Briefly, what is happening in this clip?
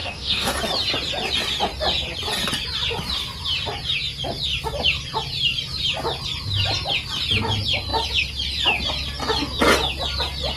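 Chickens calling continuously, a dense stream of short, high calls that fall in pitch.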